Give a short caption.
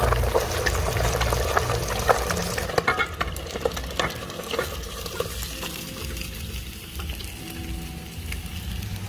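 Whole hottentot seabream deep-frying in very hot oil.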